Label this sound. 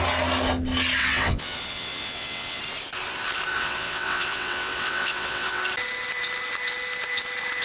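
drill press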